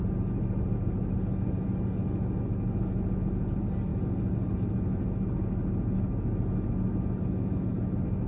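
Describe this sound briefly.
Steady drone of a moving vehicle: an even engine hum with a constant low tone over running noise.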